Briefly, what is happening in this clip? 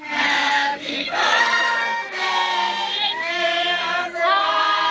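Thunder rumbling over steady rain, with three loud rolls.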